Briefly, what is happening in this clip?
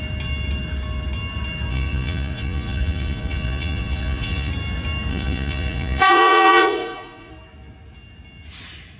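Diesel locomotive air horn sounding.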